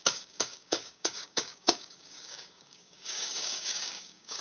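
A drinking glass pounding ginger and garlic inside a plastic carry bag on a carpeted floor, used in place of a mortar: sharp knocks at about three a second that stop about two seconds in. A little later the plastic bag rustles as it is opened over the crushed paste.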